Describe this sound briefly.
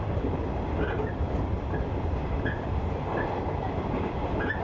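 Electric train running along the line, heard from inside the front cab: a steady rumble of wheels on rail with faint, irregular clicks.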